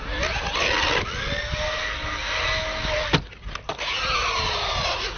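Electric RC truck's motor whining as it speeds up, holds and eases off, over the hiss of its tyres on wet concrete. A sharp knock about three seconds in, followed by a couple of smaller clicks.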